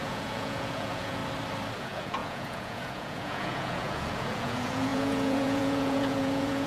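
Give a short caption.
Heavy truck-mounted cranes' diesel engines and hydraulics straining at raised speed while lifting an overturned excavator.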